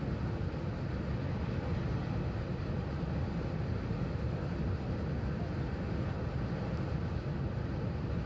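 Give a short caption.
Steady low rumble of a TGV high-speed train running at speed, heard from inside the passenger cabin, with no change in level throughout.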